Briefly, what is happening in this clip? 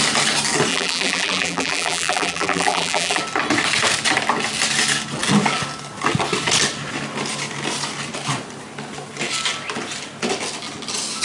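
A dog chewing and mouthing a plastic bottle.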